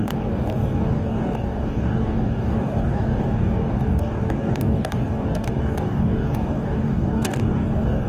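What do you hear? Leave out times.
Cabin noise inside a moving city bus: a steady drone of engine and road noise with a constant low hum, and scattered rattles and clicks with a few sharper knocks.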